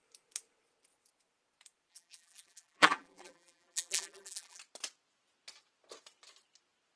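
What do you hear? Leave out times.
Hands working a screwdriver on a small battery-powered LED camping lantern's battery door and handling AAA batteries.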